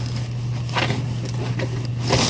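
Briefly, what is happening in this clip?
Comic books being handled and set down out of a cardboard shipping box: several brief rustling swishes and a few light taps, over a low steady hum.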